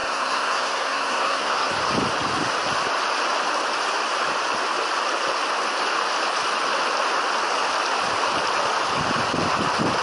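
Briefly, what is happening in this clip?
River water flowing with a steady, even rush.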